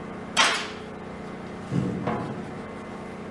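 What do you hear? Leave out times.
Sheet-metal ammo box being handled and set down on a steel base plate.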